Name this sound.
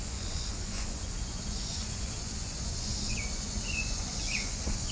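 insects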